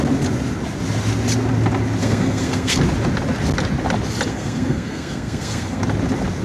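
Four-wheel-drive truck's engine running under load, heard from inside the cab while it drives through deep, rutted snow, its pitch shifting as it works. Several knocks and jolts from the truck bumping over the ruts, the loudest about two and a half seconds in.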